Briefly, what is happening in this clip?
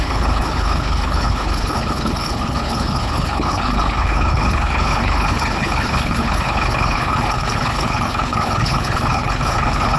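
Backhoe's diesel engine running steadily while it lifts a roof panel on slings.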